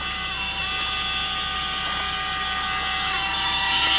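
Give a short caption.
Small RC model boat's motor and propeller whining steadily at speed, dipping briefly in pitch a few times.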